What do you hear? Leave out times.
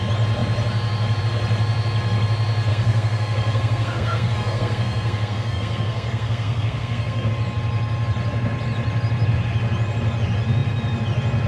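TEVO Tornado 3D printer running a print at 70 mm/s: its stepper motors whine in short, shifting pitches as the print head moves back and forth, over a steady low hum.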